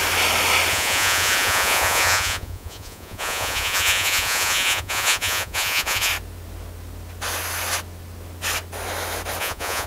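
Airbrush spraying paint onto a small plastic model part for its base coat: a steady hiss for about three seconds, then a run of shorter on-and-off bursts as the trigger is worked, fading toward the end.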